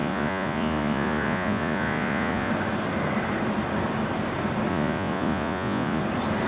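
Steady rumbling background noise, like distant traffic, with a few faint, short high bird chirps that fall in pitch.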